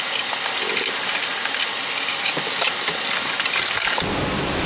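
Small screws and fingers clicking and tapping on a wooden tabletop, light scattered clicks with two louder ones about two and a half and three and a half seconds in, while the bottom cover screws of a 3D printer are taken out.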